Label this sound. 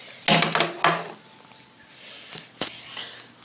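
staple gun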